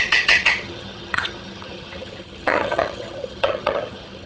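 Spoon knocking and scraping in a stainless steel skillet while chopped bell pepper and garlic are stirred: four quick taps near the start, then scattered knocks and scrapes.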